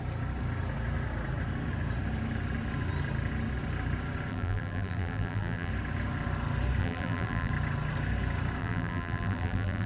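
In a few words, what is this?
tractor engine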